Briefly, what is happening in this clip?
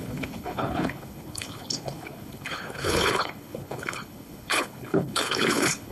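Close-up eating sounds: quiet chewing.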